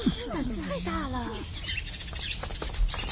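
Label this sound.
voices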